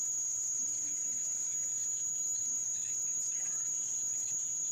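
A steady, unbroken high-pitched whine at an even level.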